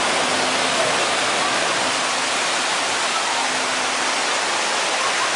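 Steady, even rush of falling and splashing water from water-park fountains, with water pouring from statues into a stone basin.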